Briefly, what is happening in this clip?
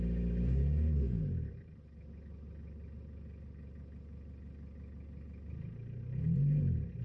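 Toyota Hilux LN110 diesel engine running just after a cold start at −22 °C, at a steady idle.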